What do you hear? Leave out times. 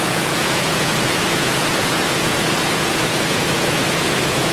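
Steady rush of water over a waterfall's rock cascades, an even hiss that does not change.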